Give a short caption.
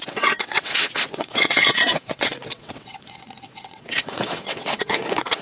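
Camping gear being handled and put together: tent fabric rustling and scraping, with many sharp clicks and knocks of frame parts, in uneven bursts.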